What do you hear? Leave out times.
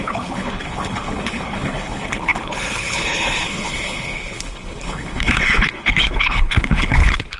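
Scuba diver breathing through a regulator underwater.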